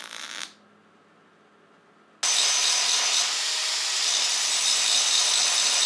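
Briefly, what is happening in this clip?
Angle grinders cutting and grinding steel, a steady high whine over harsh grinding noise.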